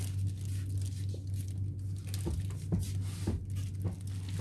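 A plastic bread bag rustling and crinkling in short bursts as it is handled, over a steady low hum.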